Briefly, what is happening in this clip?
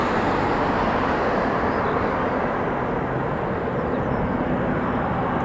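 Jet airliner's engines making a loud, steady rush throughout.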